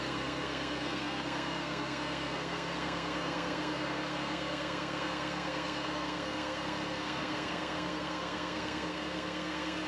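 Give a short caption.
Motorbike engine running at a steady speed while riding, its pitch rising slowly, over a steady rush of noise.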